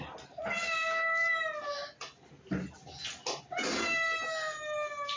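A cat meowing twice: two long drawn-out meows, each about a second and a half, the pitch sagging slightly at the end. Short clicks and taps come in between.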